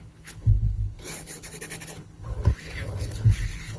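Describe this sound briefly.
Paintbrush strokes on an oil-painting panel: faint scratchy scrubbing and dabbing that comes and goes.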